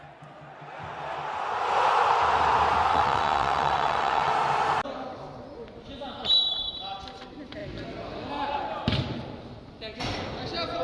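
Football kicked and bouncing on an artificial-turf pitch, a couple of sharp knocks in the second half among players' shouts. Before them, a rising rushing swell that cuts off suddenly about halfway.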